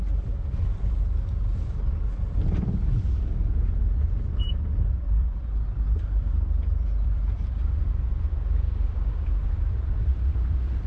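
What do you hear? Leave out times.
Motor cruiser's engines running at low speed in gear as the boat is manoeuvred slowly out of its berth: a steady low rumble.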